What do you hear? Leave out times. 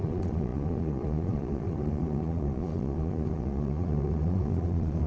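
Steady low rumble and hum of an Airbus A321neo's CFM LEAP-1A jet engines at taxi power, heard from inside the cabin.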